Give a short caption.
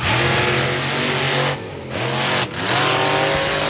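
Monster truck engine running loudly.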